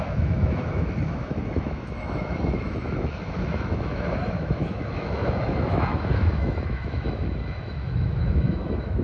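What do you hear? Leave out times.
Boeing C-17 Globemaster III's four Pratt & Whitney F117 turbofans climbing out: a loud, continuous jet rumble with a high whine that slowly falls in pitch as the aircraft passes and moves away.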